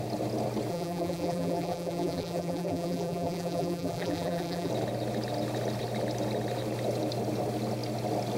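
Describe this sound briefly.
Steady rush of moving water in a goldfish aquarium, unbroken and even, with a low steady hum beneath it.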